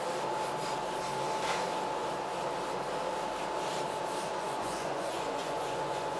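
Handheld whiteboard duster rubbing across a whiteboard, erasing the writing: a continuous dry rubbing noise, with a faint steady tone underneath.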